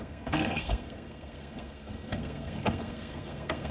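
Plastic front cover of a mini-split air conditioner's indoor unit being pushed hard into its retaining clips: rubbing and scraping, then a few sharp clicks near the end.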